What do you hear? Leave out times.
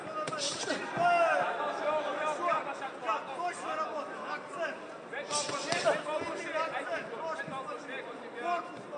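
Voices of cornermen and spectators shouting during a kickboxing bout.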